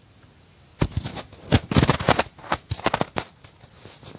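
Close rustling and crackling clicks for about two and a half seconds, starting about a second in: fabric and bedding being shifted right at the microphone.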